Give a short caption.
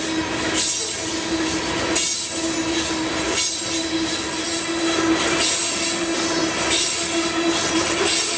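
Norfolk Southern freight train cars rolling past, with a steady pitched squeal from the wheels on the rails.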